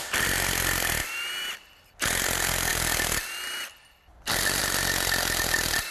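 Cordless impact wrench run three times, each a loud hammering burst of about a second that drops to a quieter spin ending in a short rising whine, as it breaks loose and backs out spark plugs.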